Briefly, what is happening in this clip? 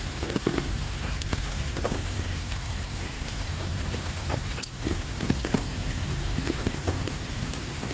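Steady rain falling, with many separate drops ticking close by and a few louder drops now and then.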